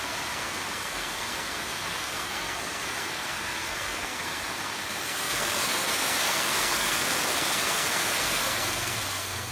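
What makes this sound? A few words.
creek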